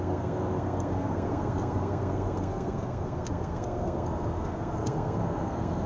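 A car heard from inside its cabin while being driven at about 70–90 km/h: a steady engine drone and tyre and road rumble, with a few faint clicks.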